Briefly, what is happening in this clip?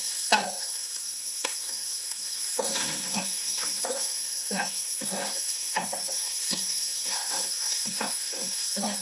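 Chopped onion and garlic sizzling in hot oil in a ridged wok, with a spatula scraping and stirring across the pan in repeated strokes.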